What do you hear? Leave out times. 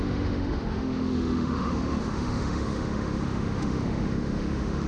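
Onboard sound of a Briggs & Stratton LO206 single-cylinder four-stroke kart engine at racing speed. Its pitch climbs on each straight and drops as the kart slows for a corner, several times over.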